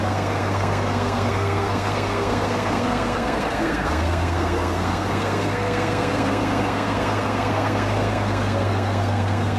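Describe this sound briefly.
Heavy construction machine's engine running steadily.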